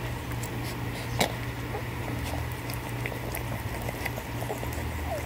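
Mother cat licking her newborn kitten clean just after birth: soft, wet licking and smacking clicks, irregular, over a steady low hum.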